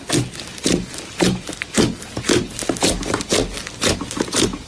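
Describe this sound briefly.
Hands squeezing and stretching slime, giving rapid sticky crackles and squelching pops of trapped air.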